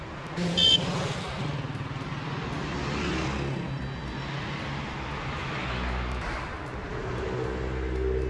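Road traffic passing close by: car engines and tyre noise, with a brief high squeak about a second in and a car engine's hum growing louder near the end.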